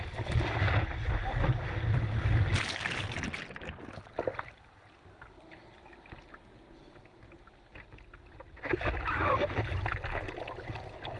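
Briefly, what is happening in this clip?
Sea water rushing and splashing around a surfboard-mounted camera in the surf.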